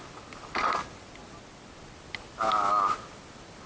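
Gear being handled: a short clatter just under a second in, then a brief pitched sound about half a second long that falls slightly in pitch.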